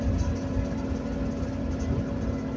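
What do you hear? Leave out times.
Alexander Dennis Enviro400 (Trident 2) double-decker bus heard from inside while under way: a steady drone from its diesel engine and drivetrain at an even pitch, over road rumble, with two short rattles from the body.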